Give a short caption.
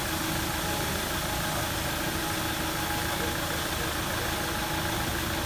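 Aquarama Stargate S4 car-wash gantry running over a foam-covered car.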